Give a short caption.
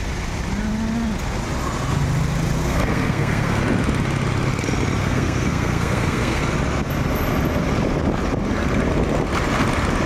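Road traffic heard from a moving motorcycle.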